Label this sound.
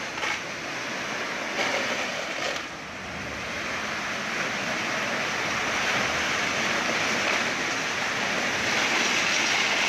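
concrete pour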